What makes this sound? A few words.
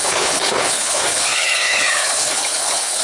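kitten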